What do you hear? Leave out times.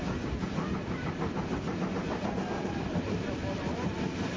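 Railway train running along the track, a loud, steady rumble of wheels on rails.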